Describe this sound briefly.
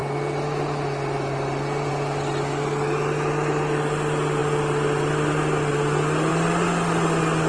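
A motor on an off-road 4x4 running steadily with a high hum. The pitch steps up and down slightly a few times and holds in between.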